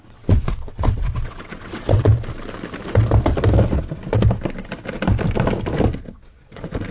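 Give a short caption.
Cardboard trading-card case being opened and the card boxes inside handled and set down: irregular rustling, scraping and soft knocks of cardboard.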